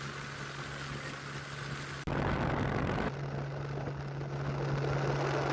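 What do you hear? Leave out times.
Small boat's outboard motor running steadily, with an even hum.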